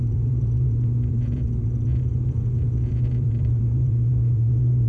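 Steady, loud, low drone of a vehicle in motion, with a constant low hum and no change in pitch.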